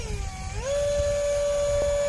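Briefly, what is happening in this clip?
The electric ducted fan of a Top RC Hobby Jet Star RC jet runs at a steady high whine while the plane is held for a hand launch.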